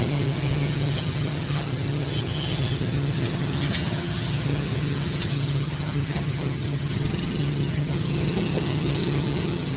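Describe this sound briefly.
Street traffic noise: motor vehicles, motorcycles among them, running steadily close by.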